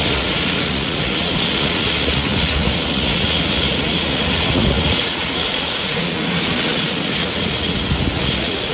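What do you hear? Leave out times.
Beechcraft King Air's twin PT6A turboprop engines running at taxi power, a steady loud whine and rush.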